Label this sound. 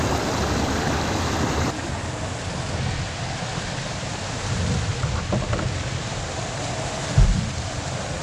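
rapids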